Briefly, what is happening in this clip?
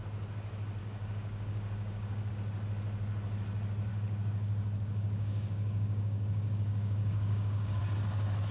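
CSX and CN diesel freight locomotives approaching in steady rain, their engine drone growing louder until they pass.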